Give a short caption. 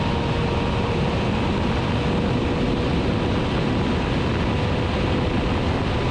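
Four-cylinder motorcycle engine running under way, its pitch climbing slowly and steadily as the revs build, over constant wind and road rush.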